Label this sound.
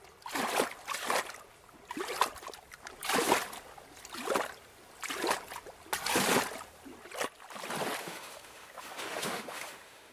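water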